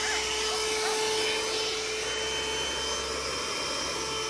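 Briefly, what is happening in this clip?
Small bagless canister vacuum cleaner running with a steady whine over a rush of air while its nozzle sucks debris off a tent groundsheet.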